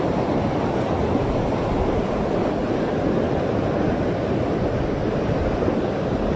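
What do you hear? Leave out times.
Fast river rapids rushing over rocks close by, a steady, even rush of white water.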